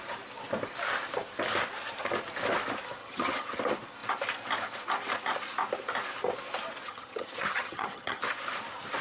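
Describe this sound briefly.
Potato chunks being tossed and mixed by a plastic-gloved hand in a plastic bowl: a steady run of soft, irregular rustling and patting strokes.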